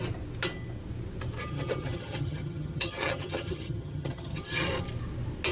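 Metal slotted spatula scraping and turning scrambled eggs in a cast iron skillet, with irregular sharp scrapes and clinks of metal on the iron pan about once a second.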